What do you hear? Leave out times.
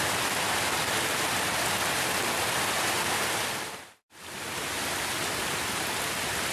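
Heavy rain falling in a steady, even hiss.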